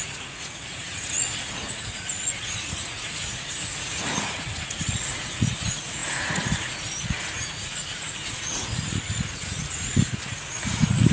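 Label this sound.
outdoor ambience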